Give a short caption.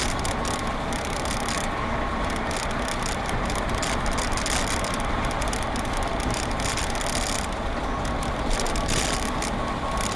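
City bus driving in traffic: steady engine and road noise inside the bus.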